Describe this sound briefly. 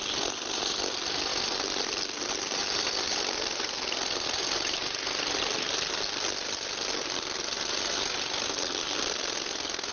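Cub Cadet wheeled string trimmer's Kohler four-stroke petrol engine running steadily at working speed while the machine cuts tall grass, with a rattly mechanical clatter.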